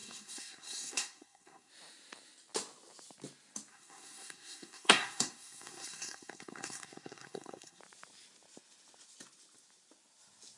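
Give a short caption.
Rigid cardboard headphone box being handled and opened: scattered taps, scrapes and rustles of the box and its lid.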